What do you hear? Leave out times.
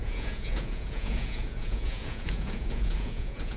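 Cab of narrow-gauge steam locomotive No. 190 under way: a loud, steady rumble and clatter of the running engine and wheels.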